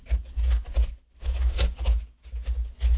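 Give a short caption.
Typing on a computer keyboard: irregular runs of quick key clicks, each with a low thud, broken by short pauses.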